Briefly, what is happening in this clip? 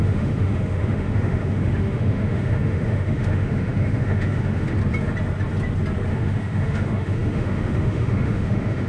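Claas Lexion 770 combine harvester running at work, heard from inside the cab.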